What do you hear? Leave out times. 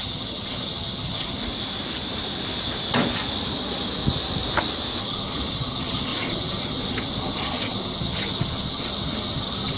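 Steady, high-pitched chorus of insects, with a few faint short knocks here and there.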